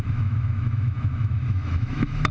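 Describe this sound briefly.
Boat's outboard motor running steadily as the skiff moves across shallow water, with wind rushing over the microphone.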